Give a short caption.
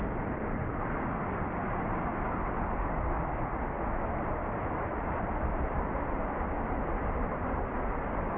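Waterfall pouring onto rocks: a steady, full rush of falling and splashing water.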